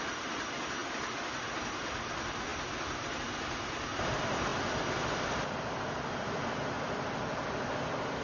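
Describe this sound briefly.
Loud, steady engine-room noise of a ship's Akers-B&W marine diesel main engine running. The engine is the original from 1964, with nearly 300,000 running hours.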